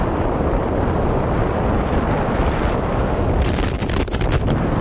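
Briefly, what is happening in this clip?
Freefall wind rushing over a skydiver's camera microphone: a loud, steady roar.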